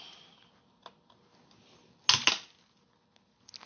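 Hard plastic SGC grading slab snapping as cutters bite into its corner: one loud, sharp crack a little past halfway, with a faint click about a second in and a few small clicks near the end.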